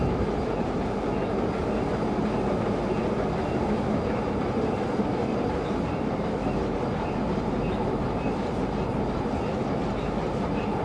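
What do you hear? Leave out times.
Heidelberg Speedmaster sheet-fed offset printing press running, a steady loud mechanical clatter with a faint regular ticking.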